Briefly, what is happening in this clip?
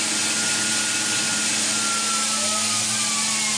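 Tormach PCNC 1100 CNC mill running the last pass of a spiral grease groove in a girder fork link.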